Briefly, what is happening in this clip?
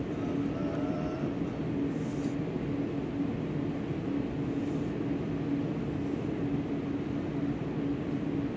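Steady drone of running machinery with a constant low hum, unchanging throughout.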